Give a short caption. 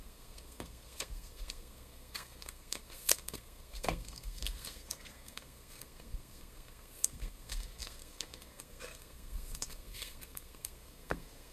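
Trading cards being handled on a table: scattered light clicks and taps as the cards are flicked through and squared, with a few soft knocks as they are set down.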